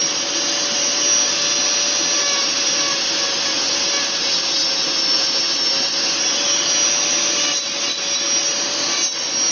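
Electric nail drill (e-file) with a milling bit grinding old gel colour off a fingernail: a steady high motor whine over rasping, with the hum of a tabletop nail dust extractor. It dips briefly twice, about seven and a half and nine seconds in.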